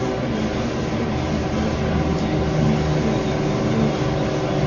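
A steady low mechanical hum, with no distinct knocks or clicks.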